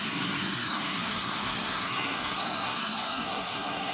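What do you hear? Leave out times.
Jet aircraft engines running: a steady rushing noise with thin high whining tones that climb slowly in pitch.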